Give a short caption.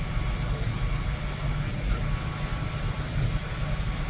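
Home-built 3D printer running a print: a steady hum from the part-cooling blower fan and motors, with a thin stepper-motor whine that cuts in and out.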